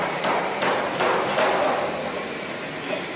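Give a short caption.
Automatic spiral fan guard looping and welding machine working.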